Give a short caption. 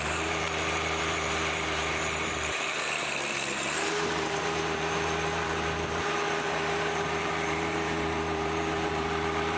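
Compact tractor's engine running steadily while it works a loader-mounted stump puller.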